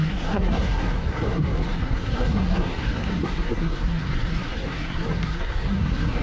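Water splashing and lapping around a small boat on open sea, over a steady low hum. There are a couple of short knocks about a half and one and a half seconds in.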